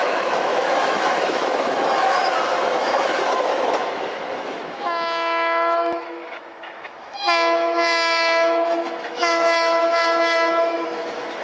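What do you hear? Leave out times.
Long Island Rail Road electric passenger train passing through a station.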